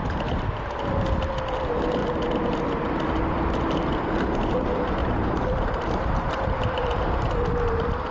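Ride on a Yimi S600 three-wheeled electric scooter: wind buffeting the microphone, a steady whine from the scooter's electric motor that wavers slightly in pitch, and a patter of small clicks and rattles.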